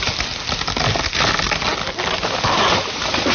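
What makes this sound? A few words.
falling tree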